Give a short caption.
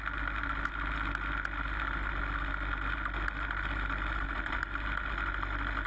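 Two-stroke TaG kart engine running steadily at low revs while the kart rolls slowly behind another kart, picked up by a camera mounted on the kart.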